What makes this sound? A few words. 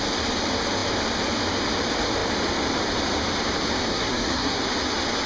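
freight train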